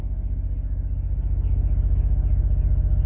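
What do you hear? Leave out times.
Marine generator on a Silverton 40 yacht running steadily.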